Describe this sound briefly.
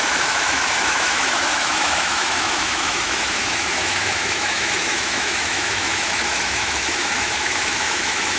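Water of a man-made rock waterfall rushing and splashing steadily over stones into a shallow pool.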